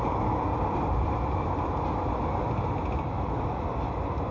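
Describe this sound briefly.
Keisei electric commuter train running, heard from behind the driver's cab: a rumble of wheels on rail with a steady motor whine.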